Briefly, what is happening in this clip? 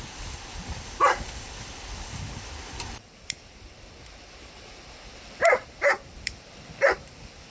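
A dog barking: single short barks at uneven intervals, some in quick pairs, seven in all.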